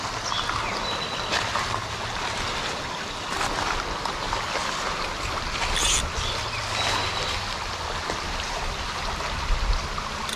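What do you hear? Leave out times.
Small spring creek running with a steady, soft babble, with a few faint clicks and brief high tones over it.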